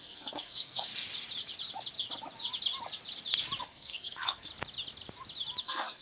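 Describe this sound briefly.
A brood of young desi chicks peeping rapidly and without pause.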